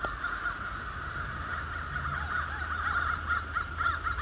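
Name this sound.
animal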